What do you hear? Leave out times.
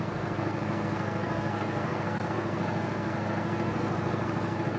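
Heavy truck's diesel engine running at a steady cruising speed, heard as a continuous drone from inside the cab.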